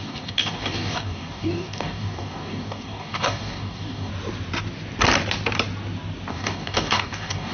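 Scattered crinkles and clicks of paper being handled, a napkin and a paper takeout bag, with the loudest crinkle about four and a half seconds in, over a low steady hum.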